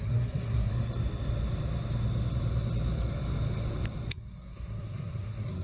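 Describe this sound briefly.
Schlüter Profi Trac 3500 TVL's turbocharged, intercooled MAN diesel running under load while the tractor pulls a disc harrow.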